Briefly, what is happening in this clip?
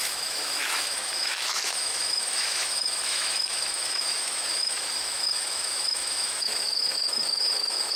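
Insects trilling steadily in a high, finely pulsing chorus. Brushing of leaves and footsteps come through as the camera is carried through dense garden plants.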